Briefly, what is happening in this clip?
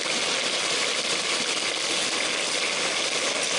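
Sausage, pork, moose meat and carrots sizzling in oil in a cast iron potjie pot over a wood fire: a steady frying hiss with small crackles.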